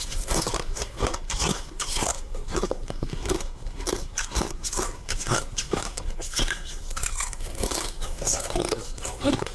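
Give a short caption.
Thin shards of balloon ice being bitten and chewed: a steady, dense stream of sharp cracks and crunches.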